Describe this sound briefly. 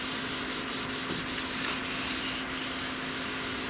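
A palm rubbing back and forth across a computer monitor screen in repeated quick strokes of skin brushing on glass.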